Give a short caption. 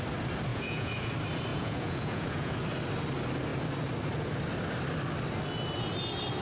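Dense motor-scooter and car traffic running steadily, with short horn toots sounding repeatedly.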